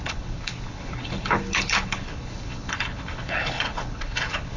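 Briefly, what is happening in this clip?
Scattered small clicks, taps and light rattles of hands working parts inside an open Sony EV-S9000E video recorder's chassis.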